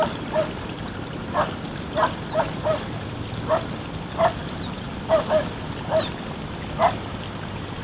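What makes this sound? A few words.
animal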